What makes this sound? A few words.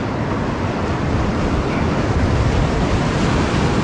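river rapids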